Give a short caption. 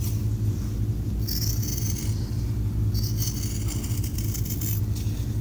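Fabric scissors cutting through a folded stack of four layers of interfaced fabric.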